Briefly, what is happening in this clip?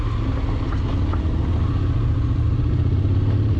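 Honda X-ADV's engine running at riding speed under steady wind rush, its pitch rising and falling a few times as the motorcycle speeds up and slows.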